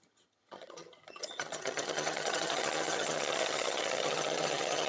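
Domestic sewing machine stitching a seam through cotton fabric: it starts about a second in, picks up speed, then runs steadily fast with a rapid clatter of needle strokes.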